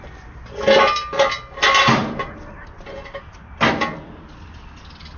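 Metal clanking with a ringing tone: three loud clanks about one, two and four seconds in.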